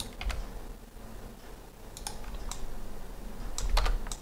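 Irregular clicks of a computer keyboard and mouse, a handful of separate keystrokes and button clicks spread over a few seconds.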